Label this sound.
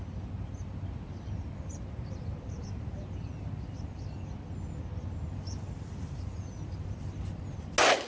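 shotgun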